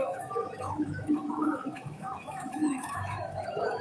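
Small fountain jets in a tiled pool bubbling and gurgling.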